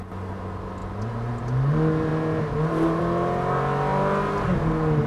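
Ferrari 458 Speciale's naturally aspirated V8 accelerating under way. It pulls up in pitch from about half a second in, dips once near the middle, then holds a steady higher note.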